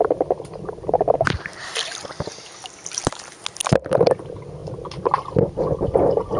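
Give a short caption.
Pool water gurgling and sloshing, heard underwater: muffled and crackly, coming in uneven bursts as swimmers move close by.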